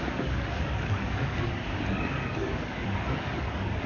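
Steady low rumbling background noise with a hiss above it, even throughout and with no distinct events.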